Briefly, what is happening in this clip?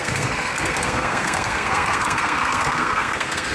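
Miniature steam train on the move, heard from a passenger car: a continuous rolling clatter of wheels on the small-gauge track.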